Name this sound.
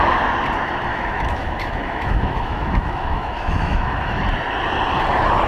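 wind noise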